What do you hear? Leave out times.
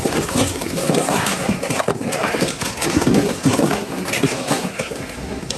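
Hands rummaging through a bin of mixed secondhand goods: irregular knocks, clatters and rustling as items are moved, over indistinct voices.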